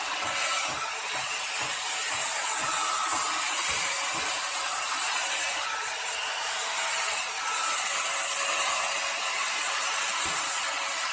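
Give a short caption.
Angle grinder running, its disc grinding the edge of a bench planer's cutter blade, with a high hiss that grows louder in stretches.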